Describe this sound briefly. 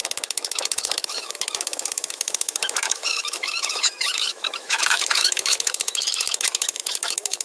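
Hammer tapping and chipping concrete blocks: a rapid string of sharp clicks and knocks.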